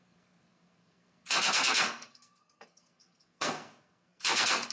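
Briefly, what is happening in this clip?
Fully automatic shoulder-fired gun shooting indoors.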